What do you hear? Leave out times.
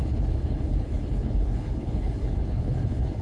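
Car driving along a road, heard from inside the cabin: a steady low rumble of engine and tyres, with a few faint ticks.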